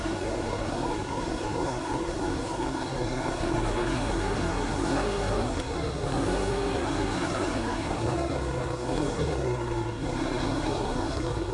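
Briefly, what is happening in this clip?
Engine of a 200cc quad bike (ATV) running as it is ridden, the revs rising and falling again and again with the throttle.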